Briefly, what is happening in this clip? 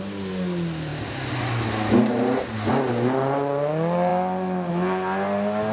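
Historic rally cars' engines revving hard and lifting off as each car takes the corners, the pitch climbing and falling again and again.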